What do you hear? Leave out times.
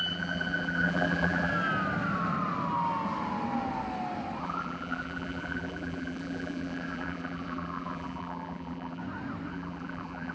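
Fire engine siren on wail, each cycle sweeping up quickly, holding.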